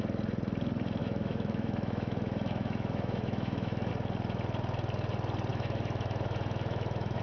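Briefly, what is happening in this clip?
Small engine of a 7¼-inch gauge miniature railway locomotive running steadily at an even, low pitch, with a rattly mechanical clatter over it.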